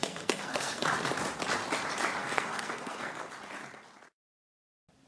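Audience applauding: a few sharp claps, then a full round of clapping that cuts off abruptly about three-quarters of the way through, followed by faint room tone.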